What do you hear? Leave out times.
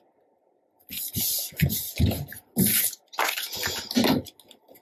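Scrapbook paper being handled and pressed flat onto cardstock by hand: a few short rustles and scrapes.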